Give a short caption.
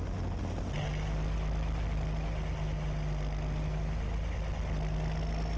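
John Deere 6920 tractor's six-cylinder diesel engine running under way.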